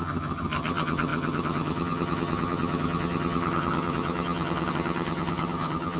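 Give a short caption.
Kubota single-cylinder diesel engines of two-wheel walking tractors running under load with a fast, even chugging.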